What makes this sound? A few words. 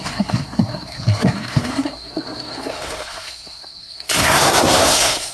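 poured water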